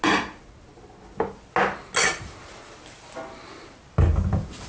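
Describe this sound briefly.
A plate, plastic bottles and a plastic cup set down on a wooden table: a few sharp clacks and knocks.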